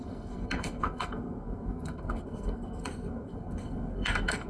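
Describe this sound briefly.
Light plastic clicks and taps from handling an electric toothbrush and its charging base.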